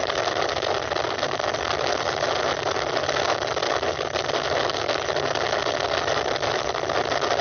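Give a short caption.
Electric model airplane's E-flite Power 90 brushless motor and 17×10 propeller running steadily under power, heard from an onboard camera with wind rushing over the microphone as the plane takes off from grass and climbs into a bank.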